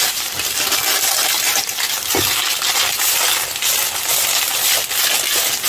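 A wrapping sheet crinkling and rustling in irregular crackles as it is handled and folded around a rolled cake, with a soft knock about two seconds in.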